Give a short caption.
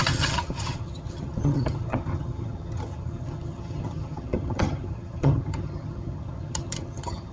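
Scattered light clicks and taps of hands handling an adapter plate against a boat's console and marking it with a marker pen, over a low steady hum.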